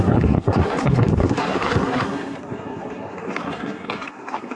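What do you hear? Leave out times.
Wind buffeting the microphone while a mountain bike rattles and knocks over a rough dirt trail, with sharp clatters from the frame and parts on bumps.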